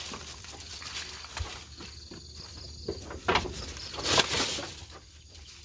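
Outdoor ambience with an on-and-off thin high insect drone, broken by a few short rustling noises; the loudest comes about four and a half seconds in.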